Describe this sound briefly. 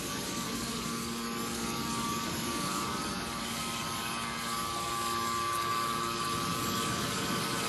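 Hydraulic power unit of a large horizontal metal baler running.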